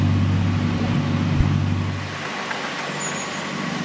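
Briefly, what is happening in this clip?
Narrowboat engine running steadily at cruising speed, a low chugging hum under a steady hiss.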